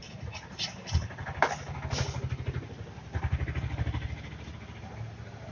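A small engine idling in the background with a low, even pulsing that grows stronger twice. It is joined by a few sharp scrapes and knocks as the metal frame of a 12-inch speaker is handled and wiped.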